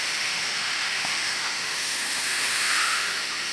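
Steady hissing noise, a little louder around the middle.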